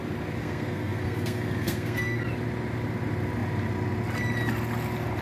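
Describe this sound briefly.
An engine running steadily at idle, a low even hum with a few faint high chirps and clicks over it.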